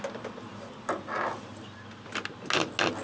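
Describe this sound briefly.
Handling of a window screen frame, its spline and screen mesh: light rustling.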